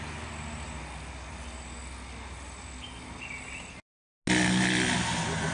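A motor vehicle engine running steadily, as from road traffic. The sound cuts out for about half a second a little past three and a half seconds in, then comes back louder.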